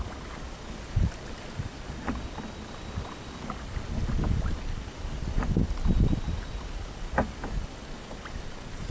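Kayak paddle strokes in calm loch water: irregular splashes and drips with small knocks, loudest about five and a half seconds in.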